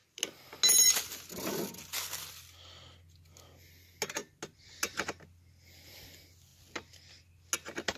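Metal open-end wrench clicking and clinking on the bolts of a pedal car's plastic chain guard as they are tightened. There is a ringing metallic clink about half a second in, then scattered bursts of small clicks.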